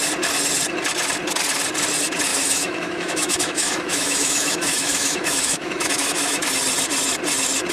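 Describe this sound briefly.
Elm vase being hand-sanded while it spins on a wood lathe: a steady rubbing hiss of abrasive on the wood over the hum of the lathe.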